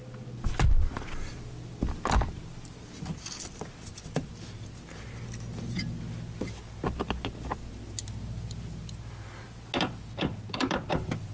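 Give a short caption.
Scattered clicks and knocks of hands and tools on the seat frame.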